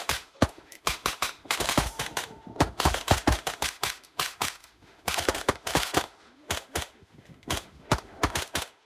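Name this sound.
pistol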